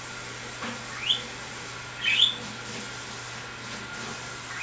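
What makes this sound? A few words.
bird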